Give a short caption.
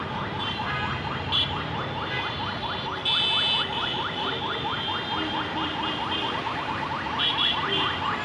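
Dense city traffic: engines running and many vehicle horns honking over and over.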